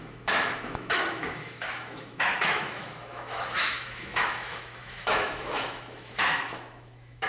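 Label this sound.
hockey stick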